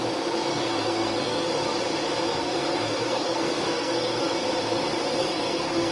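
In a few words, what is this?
TIG welder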